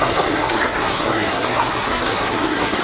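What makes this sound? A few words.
stream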